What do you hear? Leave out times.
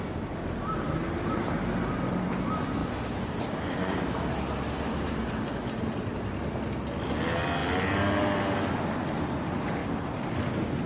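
Busy city street heard from the sidewalk: a steady din of passing cars, trucks and buses.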